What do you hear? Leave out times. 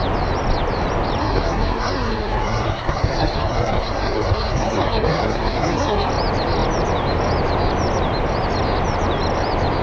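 Steady, even hum of an Airbus A320's jet engines at taxi power across the airfield, with rapid high chirps repeating throughout.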